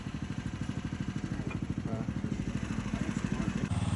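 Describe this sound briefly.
A small engine running steadily, the power unit for hydraulic rescue tools, with creaks and squeals of car metal as a hydraulic cutter bites through a pillar.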